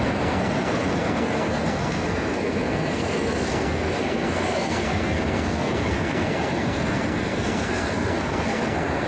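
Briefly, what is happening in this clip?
Freight train cars rolling past close by: a steady loud rumble and clatter of steel wheels over the rails, with a brief high wheel squeal now and then.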